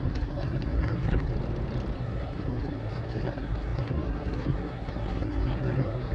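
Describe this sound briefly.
Wind rumbling on the microphone and road noise from a bicycle ride through city traffic.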